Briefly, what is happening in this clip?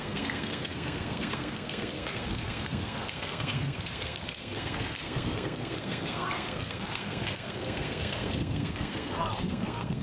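Wooden houses burning fiercely: a loud, steady crackling and rushing of the fire, thick with small pops and snaps.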